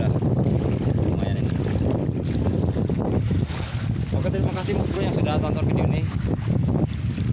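Wind buffeting the microphone: a steady, loud low rumble, with faint voices in it around the middle.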